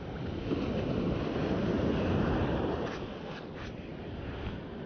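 Surf washing in and foaming around the feet at the water's edge, swelling over the first couple of seconds and easing off about four seconds in, with wind buffeting the microphone.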